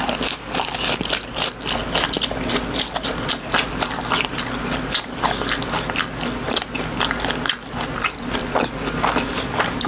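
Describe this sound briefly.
Close-miked chewing and biting of BHC cheese balls, fried glutinous-rice dough balls filled with cheese: a dense run of small crunchy clicks and wet mouth sounds.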